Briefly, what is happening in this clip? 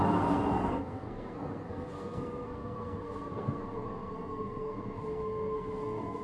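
JR Hokkaido 733 series electric train heard from inside the car while running.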